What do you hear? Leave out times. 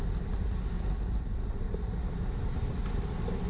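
Wind rushing over a bike-mounted action camera's microphone at racing speed: a loud, steady rumble, with scattered clicks and rattles through it.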